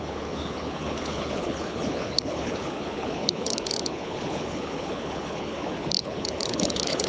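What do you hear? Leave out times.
Fast, shallow river riffle rushing close by: a steady wash of moving water, broken by a few short sharp clicks and knocks.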